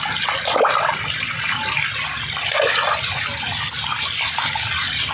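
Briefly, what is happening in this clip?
Water sloshing and splashing in a metal basin as a pig's head is scrubbed with a scouring pad and turned by hand, with a few sharper splashes along the way.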